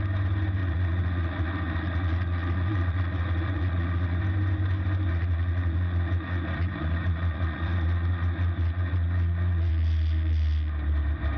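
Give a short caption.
Small off-road vehicle's engine running under way at road speed, loud and close.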